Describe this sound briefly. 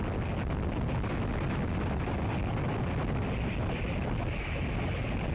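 Strong wind blowing across the microphone: a steady, loud rushing noise, heaviest in the lows.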